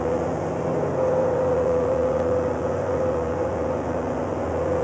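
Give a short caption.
Cessna 185's air-cooled six-cylinder engine and propeller running steadily in flight, heard from inside the cabin as a constant hum with slight swells in level.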